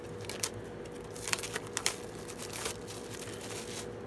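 Packaging on a makeup palette being torn open and handled: a string of crinkles and sharp crackles, busiest about halfway through.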